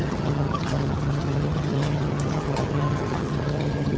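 Outdoor walking ambience: a steady low rumble on the phone's microphone, footsteps on a paved path about twice a second, and faint distant voices.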